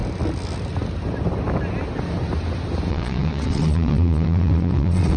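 Boat engine running with a steady low drone, over the rush of the churning wake and wind buffeting the microphone; the engine grows louder about three and a half seconds in.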